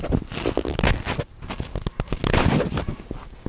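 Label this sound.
tapping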